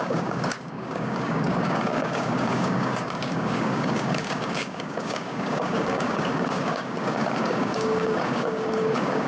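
Plastic food packaging crinkling and crackling as it is handled and pulled open, with many small sharp crackles.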